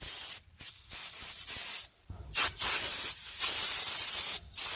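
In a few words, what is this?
aerosol spray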